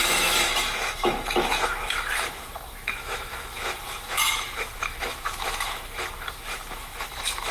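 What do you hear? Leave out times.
Cereal being chewed close to the microphone: irregular crunching with a few light clicks.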